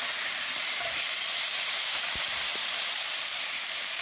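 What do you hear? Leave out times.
Korean BBQ flanken-cut beef short ribs sizzling steadily on the nonstick grill plate of an Aroma electric grill.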